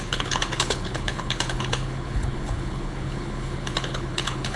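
Typing on a computer keyboard: quick, irregular keystrokes in clusters, with a short pause a little past halfway before the typing resumes. A faint steady low hum runs underneath.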